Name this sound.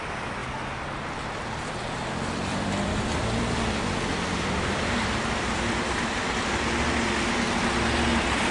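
car traffic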